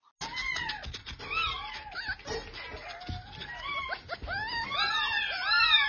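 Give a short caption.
A young red fox kit making many short, high whining squeaks.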